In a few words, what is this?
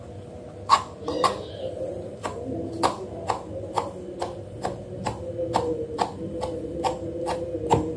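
knife scraping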